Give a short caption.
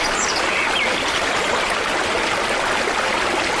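Steady rush of a flowing stream.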